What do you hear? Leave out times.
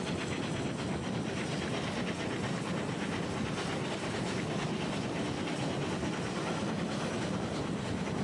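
Steam-hauled passenger train running along the line: a steady rumble and rattle of wheels on the rails.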